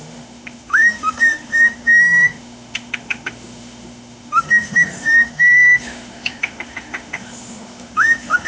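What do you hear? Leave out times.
Parrot whistling in phrases of quick, repeated short notes, each a brief upward slide.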